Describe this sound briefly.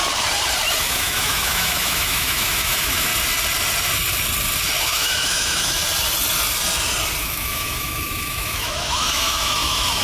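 Scale RC wheel loader (Premacon Liebherr 576) working, its electric drive motors and hydraulic pump whining and rising and falling in pitch as it drives and works the bucket.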